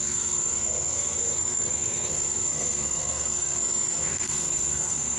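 Underwater treadmill running with a dog walking in the water: a steady high-pitched whine from the machine over a low churn and splash of water, with a brief click about four seconds in.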